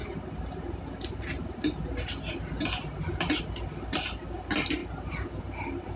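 Eating sounds: irregular small clicks and smacks of chewing, with a spoon and fork clicking against a plate, one sharper click about four and a half seconds in, over a low steady hum.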